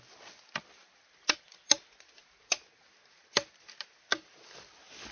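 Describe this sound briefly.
Chopping with a blade into wood.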